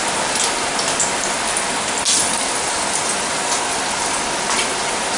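Duck breast sizzling steadily in its rendered fat in a frying pan, a continuous crackling hiss with scattered faint pops. A single sharp click about two seconds in.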